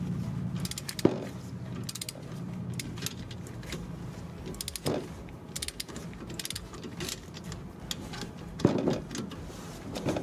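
Ratchet head of a click-type torque wrench clicking in short bursts as it is swung back and forth, tightening a rear brake caliper bolt toward 35 newton meters. A steady low hum runs underneath.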